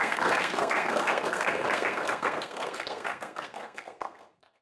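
Small audience applauding with steady clapping that tails off over its last couple of seconds and then cuts off abruptly near the end.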